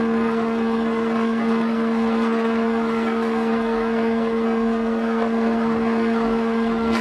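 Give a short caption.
Electric planer running with a steady hum.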